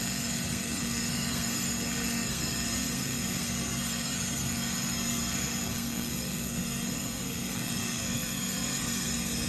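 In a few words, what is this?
TIG welding arc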